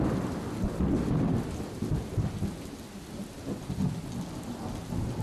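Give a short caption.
Thunderstorm: steady rain hiss.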